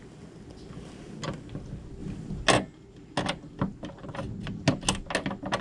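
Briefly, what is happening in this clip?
Raccoons feeding at plastic bowls on a covered table.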